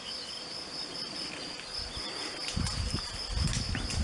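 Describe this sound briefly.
Crickets chirring steadily in long grass.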